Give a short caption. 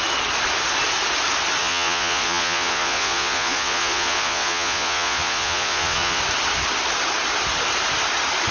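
River Wye rapids: shallow river water rushing steadily over the riffles, a continuous even rush.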